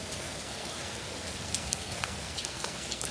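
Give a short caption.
Heavy rain falling steadily, with scattered sharp ticks of single drops striking close by.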